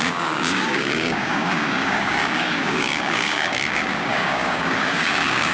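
Racing quad bike (ATV) engines running loud, their pitch rising and falling as the throttle is worked.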